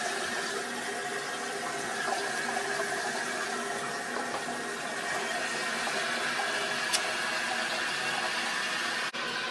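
Toilet running: a steady rush of water with a faint high whistle over it.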